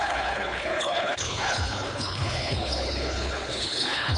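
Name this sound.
basketball bounce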